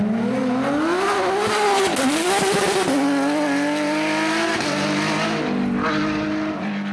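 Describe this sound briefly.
Rally cars at speed through corners, their engines rising and falling with the throttle and gear changes.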